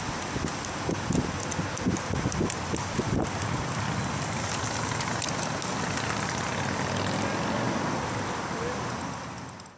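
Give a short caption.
Outdoor roadside ambience.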